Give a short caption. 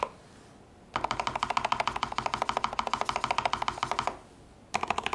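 Fast typing on a NuPhy Air60 V2 low-profile mechanical keyboard, whose case is lined with foam to damp reverberant noise.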